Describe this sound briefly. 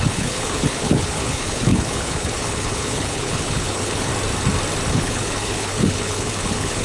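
Subaru Legacy B4 2.5i's EJ25 flat-four boxer engine idling steadily.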